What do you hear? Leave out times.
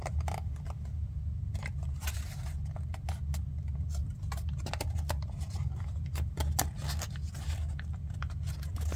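Pleated origami paper being folded and pinched by hand: scattered crisp crinkles and ticks as the creases are pressed, over a steady low hum.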